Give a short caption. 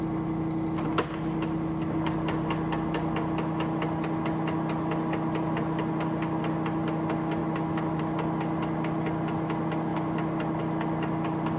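Monarch 16" x 30" geared-head engine lathe running with its spindle at about 158 rpm, the headstock gear train giving a steady hum.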